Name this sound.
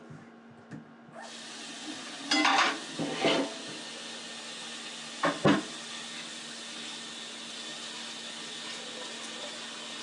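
water tap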